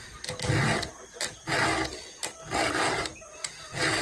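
A 7/32-inch round rat-tail file sharpening the cutter teeth of a Stihl chainsaw chain by hand: about four rasping file strokes roughly a second apart, with a few light clicks in between.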